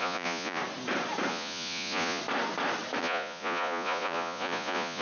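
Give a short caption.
Unfinished wooden chair slammed and knocked down repeatedly onto a concrete floor in a drop test of its strength.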